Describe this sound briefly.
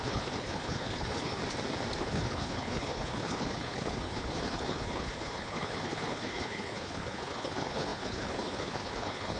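Heavy rain falling steadily on wet pavement and runoff water rushing into a culvert drain.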